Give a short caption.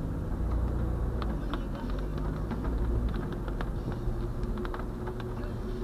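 Low, steady rumble of a car's engine and tyres on a wet road, heard from inside the cabin.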